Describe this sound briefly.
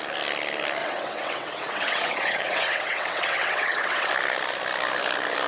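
Ryan STA light monoplane flying past with its Menasco inverted four-cylinder inline engine and propeller droning steadily.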